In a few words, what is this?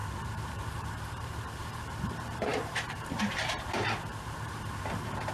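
rumble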